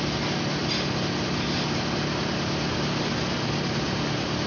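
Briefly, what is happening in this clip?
Air-conditioning units running, a steady mechanical drone with a low multi-tone hum under a broad whoosh of fan noise.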